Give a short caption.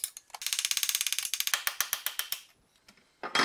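A hammer striking a chisel as it cuts through the rusty steel floor panel of a BMW E30 Touring.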